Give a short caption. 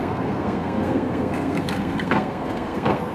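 Diesel engine of a rail track-maintenance motor car running close by with a steady note.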